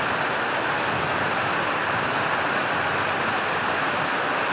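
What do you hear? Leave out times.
Steady rain, growing gradually louder.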